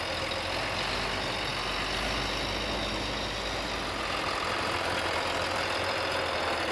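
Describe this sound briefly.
Diesel engines of a Liebherr 944 crawler excavator and a Volvo 380 tipper truck running under work as the excavator loads soil into the truck.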